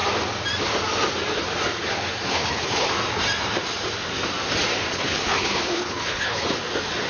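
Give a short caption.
Covered hopper cars of a freight grain train rolling past close by, their wheels clacking steadily over the rail joints with a continuous rumble.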